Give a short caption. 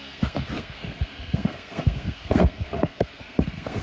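Handling noise on a hand-held recording device's microphone.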